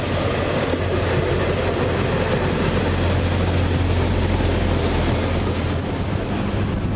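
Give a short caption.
A Class 144 Pacer diesel multiple unit running past at close range, its underfloor diesel engines droning steadily over the rumble of its wheels on the rails, growing gradually louder as it passes.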